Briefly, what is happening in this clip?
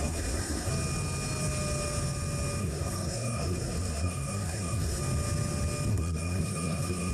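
Embraer 145's rear-mounted Rolls-Royce AE 3007 turbofans running at taxi power, heard from inside the cabin: a steady jet whine over a dense rumble.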